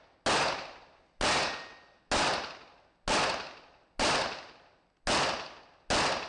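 Pistol shots in IPSC practical shooting: eight single shots about a second apart, each sharp crack dying away over most of a second.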